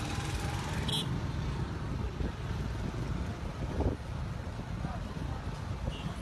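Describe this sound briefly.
Riding on a motorcycle: wind rushing over the microphone, with the bike's engine and street traffic underneath.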